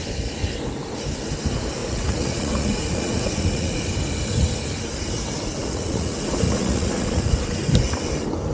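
Mountain bike rolling fast along a dirt singletrack: wind buffeting the camera microphone over a steady rumble of tyres on packed dirt. A single sharp click sounds near the end.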